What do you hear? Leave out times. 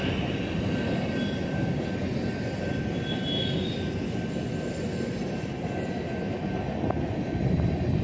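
Freight train rolling past close by.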